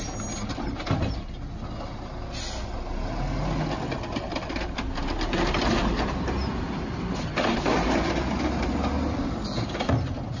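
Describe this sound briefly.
Diesel engine of an automated side-loader garbage truck running and revving up and down as it moves between carts and works its hydraulic arm. A few sharp air-brake hisses come as it stops.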